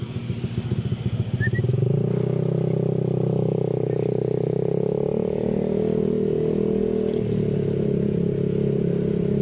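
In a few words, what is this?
motorcycle engine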